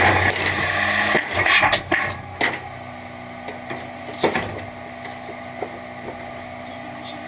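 Load Master Legacy rear-loader garbage truck's hopper: a loud rush of noise for about the first second and a half, then a few sharp knocks and cracks of trash, settling to the steady hum of the truck running.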